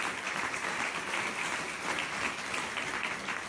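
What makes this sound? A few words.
audience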